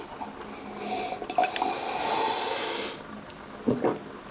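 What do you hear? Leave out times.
A man drinking red wine from a glass: sips and slurps with breathing through the nose.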